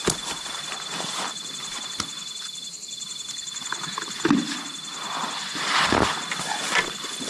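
Backpacks and camping gear being handled and set down on grass, with footsteps: a handful of scattered knocks and thumps, the loudest about four and a half seconds in, with rustling around five and a half to six and a half seconds in.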